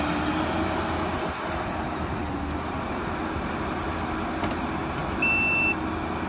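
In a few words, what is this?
track loader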